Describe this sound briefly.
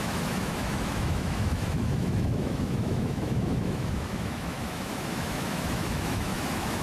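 Lake Superior waves breaking and washing over a rocky shoreline, continuous surf with strong wind buffeting the microphone.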